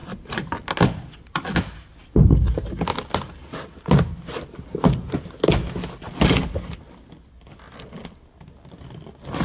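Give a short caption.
Irregular knocks, thunks and scrapes, some with a tearing sound, from handling work inside a stripped car body.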